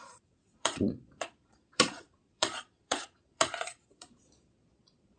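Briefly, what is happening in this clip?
Close-miked chewing of vegetable chow mein: soft wet mouth noise.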